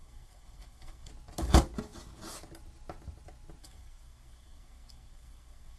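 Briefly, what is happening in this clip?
Small clicks and taps of hands and a small screwdriver working on a laptop screen's metal brackets and plastic lid frame.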